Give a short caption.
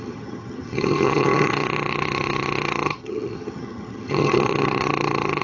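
A sleeping mastiff snoring.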